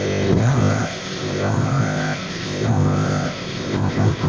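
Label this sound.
brush cutter engine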